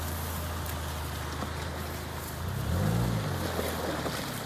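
Small off-road 4x4's engine running at low revs as it crawls through deep mud ruts, with one brief rev up and back down about two and a half seconds in.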